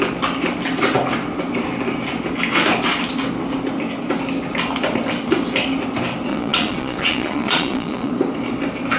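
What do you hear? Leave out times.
Chewing and crunching of a fried, Flamin' Hot Cheeto-crusted mac and cheese stick, with irregular crisp crackles as pieces are broken off by hand and eaten, over a faint steady hum.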